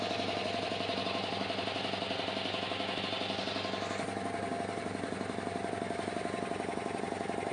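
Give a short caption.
Belt-driven single-piston air compressor with a 1 HP single-phase electric motor running steadily: a fast, even pumping of the piston over the motor's hum.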